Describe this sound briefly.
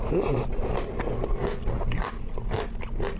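Close-up crunching and chewing of a block of shaved ice coated in passion fruit pulp: a dense, continuous run of crisp crackling crunches as the ice is bitten and chewed.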